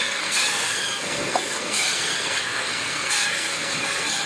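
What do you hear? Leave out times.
Large open circular saw in a shingle mill cutting thin shingles from wood blocks.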